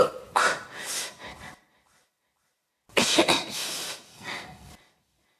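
A woman hiccuping: two sharp hiccups close together near the start, then another about two and a half seconds in, each followed by breathy sound that fades out.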